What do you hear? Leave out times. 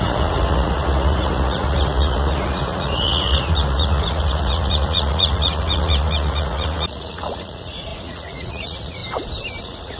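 Outdoor pond-side ambience.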